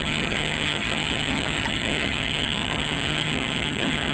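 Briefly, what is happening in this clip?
A heritage train's goods wagons rolling past on the rails with wheel clatter.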